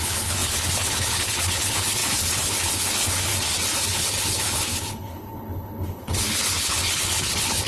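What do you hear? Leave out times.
Tools scraping and cutting grooves into a wooden axe handle.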